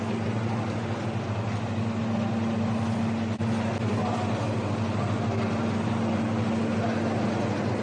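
Shoe upper vacuum moulding machine running with a steady mechanical hum.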